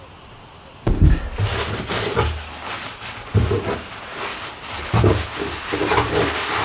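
Paper crinkling and rustling as hands fold and crumple a sheet on a wooden tabletop, with a few soft knocks of the hands against the table. It starts suddenly about a second in, after faint steady background.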